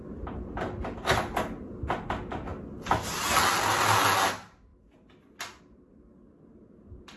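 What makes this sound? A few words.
cordless drill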